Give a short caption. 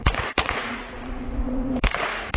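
Pistol-caliber carbine shots, mostly in quick pairs, with short pauses between groups as the shooter moves to new targets.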